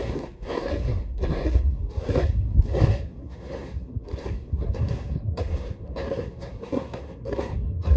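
Snow being scraped and scooped in quick repeated strokes, about two a second, with a gritty rasping crunch to each stroke.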